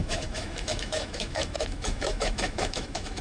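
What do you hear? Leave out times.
Small wire whisk beating pancake batter in a glass measuring cup: a fast, uneven run of faint clicks as the wires strike the glass.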